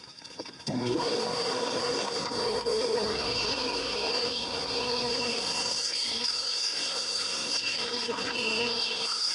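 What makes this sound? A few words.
table saw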